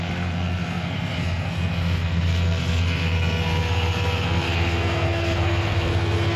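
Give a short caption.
Paramotor engines and propellers running steadily as powered paragliders fly overhead.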